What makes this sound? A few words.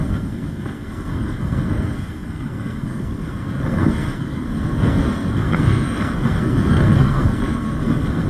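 wind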